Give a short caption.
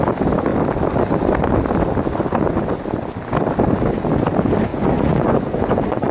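Storm wind buffeting the microphone in frequent gusts, over heavy surf breaking and washing across rocks.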